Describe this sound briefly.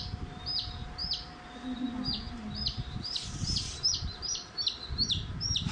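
Young chicks peeping.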